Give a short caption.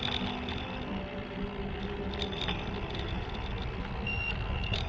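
Wind rumbling steadily on the microphone of a moving action camera, with tyres rolling on wet tarmac at riding pace.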